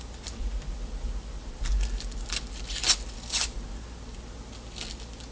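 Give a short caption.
Foil trading-card pack wrappers being torn open and crinkled by hand: a scatter of short, sharp crackles and rips.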